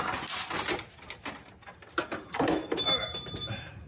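Clattering and knocking of engine parts and tools being handled over a stripped engine block, with a clunk about two and a half seconds in followed by a brief high metallic ring.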